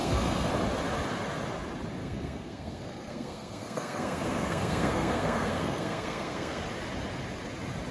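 Small surf breaking and washing up a sandy beach, the wash swelling near the start and again about halfway through.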